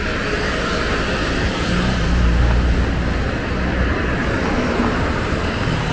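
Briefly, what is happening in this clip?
Steady city street traffic noise.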